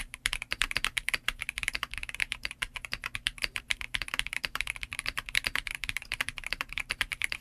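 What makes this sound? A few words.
mechanical keyboard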